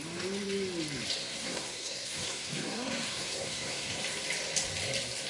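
Steady rushing hiss of running water, with a voice calling out briefly twice.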